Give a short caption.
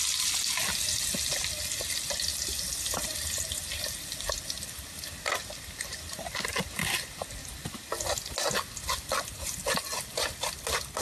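Knife tapping on a wooden cutting board.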